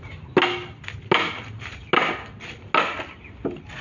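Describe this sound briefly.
Chopping blows of a blade into bamboo, splitting the pole.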